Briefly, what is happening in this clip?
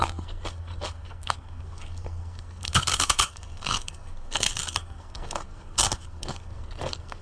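Bites into crispy deep-fried chicken-skin chicharon.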